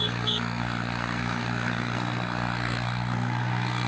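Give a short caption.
New Holland 3630 tractor's three-cylinder diesel engine running steadily under load as it pulls two trolleys laden with sugarcane, a low, even drone.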